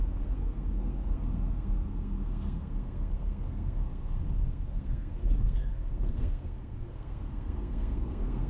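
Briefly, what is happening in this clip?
A car on the move: a steady low rumble of road and engine noise, with a few faint ticks.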